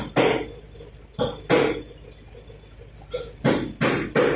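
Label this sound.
knocking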